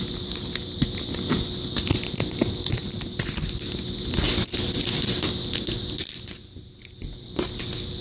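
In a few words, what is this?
plastic bag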